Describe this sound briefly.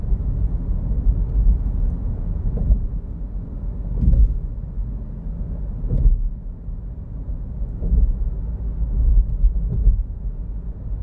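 Road and engine noise inside a moving car: a steady low rumble, with a few brief louder thumps.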